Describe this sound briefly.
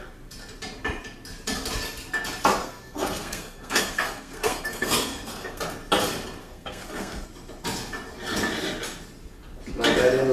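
Steel rotisserie spit, its forks and a wire fish basket being handled and fitted together: irregular metal clinks, knocks and rattles.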